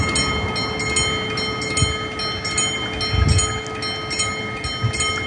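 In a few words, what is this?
level crossing bell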